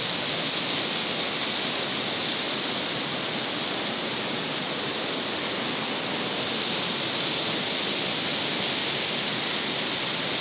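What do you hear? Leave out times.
River water rushing over a weir and down white-water rapids.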